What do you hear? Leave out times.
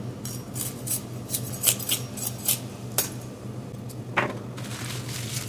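Curly kale leaves being stripped and torn from their stems by hand and dropped into a stainless steel mesh strainer.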